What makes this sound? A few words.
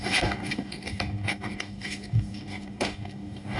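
trading cards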